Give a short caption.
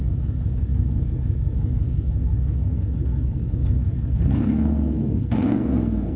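Pontiac Grand Prix GXP's 5.3-litre V8 idling through its quad-tip exhaust.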